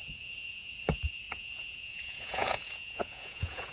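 Steady chorus of insects, a continuous high-pitched drone on several pitches at once. Over it come a few scattered short crackles of dry leaf litter being stepped on and handled.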